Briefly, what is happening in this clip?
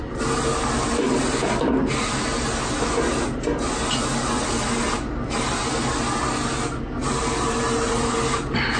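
Roland FJ-50 eco-solvent wide-format inkjet printer printing.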